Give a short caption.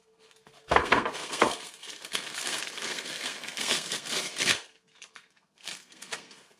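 A new road-bike brake/shift lever being unpacked from its cardboard box and plastic packaging: scattered clicks and knocks from handling the parts.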